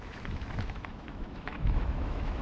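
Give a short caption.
Wind buffeting the microphone of a camera on a mountain bike riding downhill, with tyres rolling over dirt and the bike rattling and knocking over bumps.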